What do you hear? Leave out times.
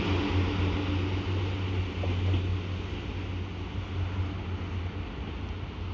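Diesel train's engine giving a steady low drone that slowly fades as it pulls away, with wind noise on the microphone.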